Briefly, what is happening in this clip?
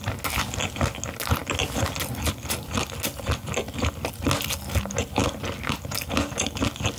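Close-miked crunching and chewing of a whole gizzard shad, bones and all.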